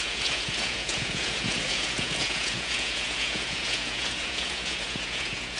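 Audience applauding steadily, a dense patter of many hand claps, over a steady low hum.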